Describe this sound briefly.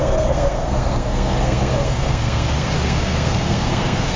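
Onboard sound of a racing truck's diesel engine running hard at racing speed. A high whistle sweeps up and down over it at times.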